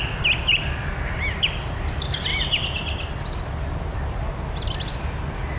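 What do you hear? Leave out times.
Wild birds singing and calling.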